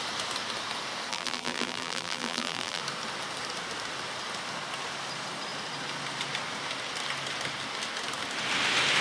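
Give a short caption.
OO-scale model trains running on the layout's track: a steady rushing hiss of wheels and motors.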